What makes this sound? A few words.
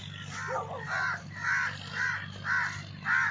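bird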